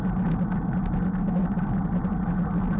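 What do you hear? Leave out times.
Steady, loud rumble of a Triban RC520 road bike rolling along a gravel towpath: tyre noise and frame vibration picked up by a handlebar-mounted camera, with a constant low hum.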